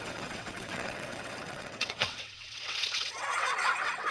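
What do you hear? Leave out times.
Water splashing and sloshing.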